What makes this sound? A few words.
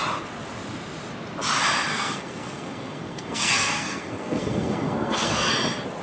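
breathing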